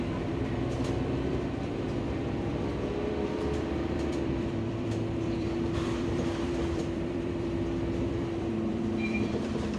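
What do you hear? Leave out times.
Euro 4 Scania city bus heard from inside the saloon while under way.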